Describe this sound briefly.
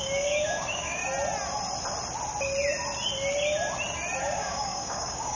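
Birds calling in repeated phrases.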